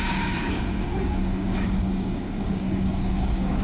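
Meitetsu 6500 series electric train pulling away from a station platform, with a steady hum. The air hiss of the brakes releasing fades over the first second. Sharp clacks come about two seconds in and again near the end as the wheels cross rail joints.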